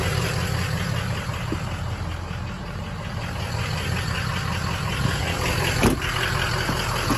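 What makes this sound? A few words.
diesel engine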